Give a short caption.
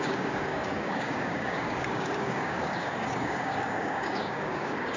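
Steady outdoor traffic noise, an even rumble with a faint engine hum.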